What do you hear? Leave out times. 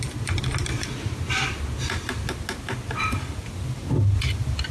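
Plastic stirring stick ticking and scraping against the inside of a thin plastic cup as salt is stirred into water, a fast, irregular run of light clicks.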